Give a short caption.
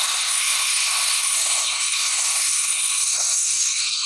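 Steam locomotives letting off steam.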